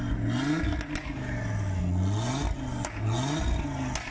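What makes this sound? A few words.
car engine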